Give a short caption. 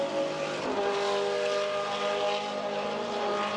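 Historic Formula One car engine running at high revs.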